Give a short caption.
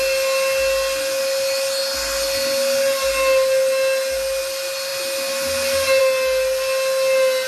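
Trim router used as a CNC router spindle, running at full speed with a steady high whine while the machine engraves digits into a wooden board. Extra rasping cutting noise comes and goes as the bit moves through the wood.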